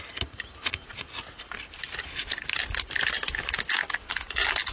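Plastic food pouch of oatmeal crinkling and rustling as it is handled with a spoon: a run of small sharp clicks and crackles, getting busier about halfway through.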